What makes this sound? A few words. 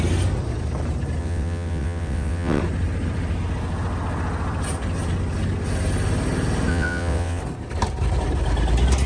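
truck engine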